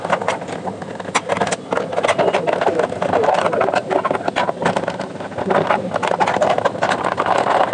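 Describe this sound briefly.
Screwdriver turning screws out of a plastic radio case, with small clicks, ticks and rattles of handling.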